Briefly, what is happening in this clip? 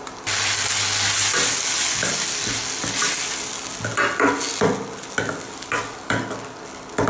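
Onion-tomato masala with red chilli powder frying in a steel kadai.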